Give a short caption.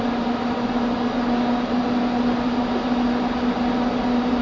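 TIG welding arc on stainless steel: a steady hum with an even hiss over it, unbroken while the torch is worked around a fitting.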